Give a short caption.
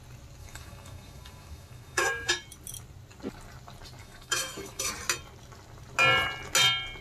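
Flat metal spatula knocking and scraping against a metal wok as fried aubergine slices are turned in yogurt gravy.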